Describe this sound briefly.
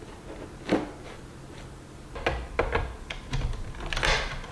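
Irregular knocks, clicks and rubbing of plastic robot-vacuum parts being handled, set down and fitted back onto the upturned robot.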